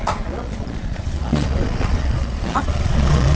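An engine idling with a steady low hum that grows louder in the last second, with faint voices in the background.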